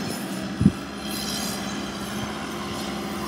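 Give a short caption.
Caterpillar 420E backhoe loader's diesel engine running steadily as the machine drives closer.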